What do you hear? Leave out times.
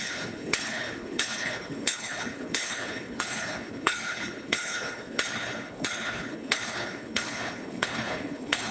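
Hand hammer striking a glowing steel axe block on an anvil, the anvil ringing with each blow.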